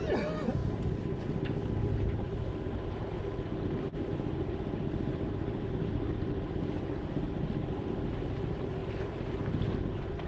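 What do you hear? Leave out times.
Wind buffeting the microphone and water rushing along a small sailboat's hull while it motors under way, with the steady hum of its engine underneath.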